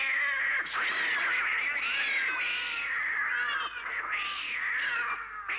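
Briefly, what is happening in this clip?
Several cats yowling and screeching over one another in a fight: one drawn-out yowl first.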